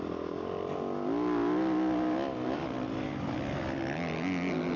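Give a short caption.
Dirt bike engine under hard riding, revving up and dropping off again and again as the throttle is opened and closed around a motocross track, rising and falling in pitch many times. Heard up close from a camera on the rider.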